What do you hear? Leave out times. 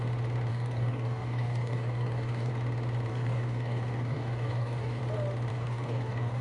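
Film projector running during an 8mm film transfer: a steady mechanical whir from the motor and film transport.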